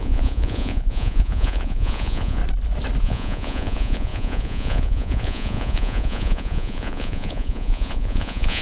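A vehicle driving slowly over packed snow on river ice: a steady low rumble of engine and tyres, with wind noise on the microphone.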